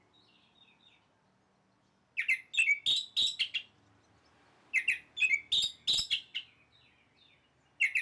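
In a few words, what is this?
thrush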